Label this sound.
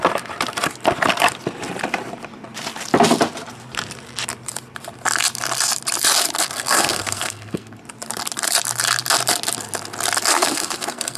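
foil wrapper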